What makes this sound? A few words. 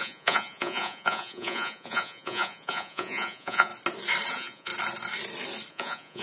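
spatula stirring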